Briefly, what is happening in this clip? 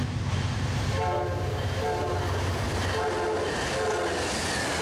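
Amtrak GE P42DC diesel locomotive passing close by and sounding its horn in three blasts.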